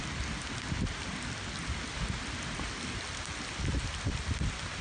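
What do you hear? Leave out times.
Steady rain falling on a wet asphalt path covered with fallen oak leaves: an even hiss of drops, with now and then a sharper single drip tick, over an unsteady low rumble.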